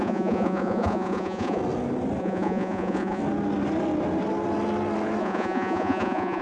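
Engines of Lightning Sprint cars racing on a dirt oval at high revs, several engine notes overlapping and rising and falling in pitch as the cars throttle through the turns.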